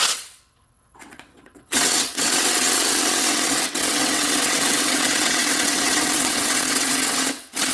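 Impact driver hammering on a socket to undo the nut on top of a Honda B-series transmission's gear stack: a short burst, then after a pause a long run of about six seconds with one brief break, and a final short burst.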